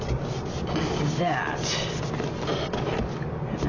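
Hands rubbing and pressing a cardstock roof panel down onto a cardboard box, a soft paper-on-paper rubbing. About one and a half seconds in there is a short wordless voice sound.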